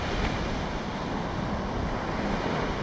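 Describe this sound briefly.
Ocean surf washing and breaking at the shoreline in uneven swells, with wind noise on the microphone.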